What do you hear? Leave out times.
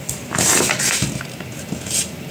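A sheet of printer paper being folded and creased by hand, fingers rubbing and sliding along the folds with scattered light taps.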